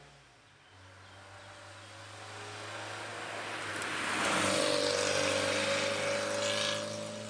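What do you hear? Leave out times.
Rally cars at full throttle on a tarmac special stage, engine revs rising and dipping through gear changes as each car approaches and passes.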